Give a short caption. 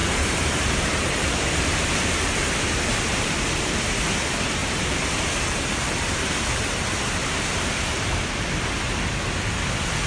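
Mountain stream rushing over rocks in white-water rapids, a steady rush of water.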